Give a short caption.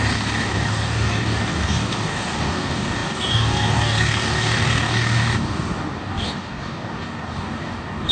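Swaraj 735 FE tractor's diesel engine idling steadily.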